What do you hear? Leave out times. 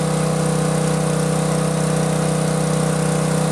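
Portable gasoline-engine water pump running at a steady speed while it pumps a swamped boat out, its discharge jet gushing over the side into the water.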